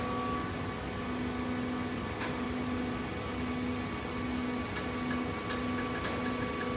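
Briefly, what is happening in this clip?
Hydraulic baling press running.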